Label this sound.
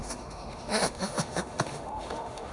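laughter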